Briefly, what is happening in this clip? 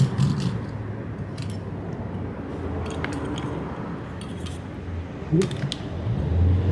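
Scattered small clicks and taps of hand work on a graphics card: a screwdriver and the plastic cooling fan being handled as the fan is taken off the heatsink. A low steady hum sits underneath.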